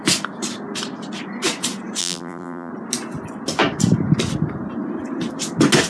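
A football kicked off artificial grass, then scattered light knocks and thuds, with a sharp, loud thump about six seconds in.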